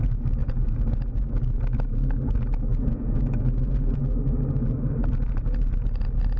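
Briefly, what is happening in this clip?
Mountain bike riding a dirt trail, heard on a camera carried on the bike or rider: a loud, steady low rumble of wind and tyre noise on the microphone, with many small clicks and rattles from gravel and the bike.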